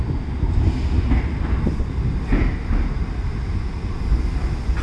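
R68 subway train approaching into the station: a steady rumble of wheels on the rails with scattered clacks and a few short high squeals.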